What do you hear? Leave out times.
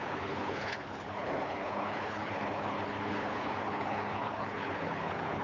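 Kiesel KMC 600 demolition excavator's six-cylinder Isuzu diesel and hydraulics running steadily.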